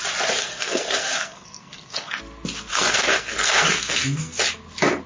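Crinkling and rustling of a padded bubble-mailer envelope and the plastic bags inside it as they are handled and opened, in uneven bursts, with a single sharp click about four and a half seconds in.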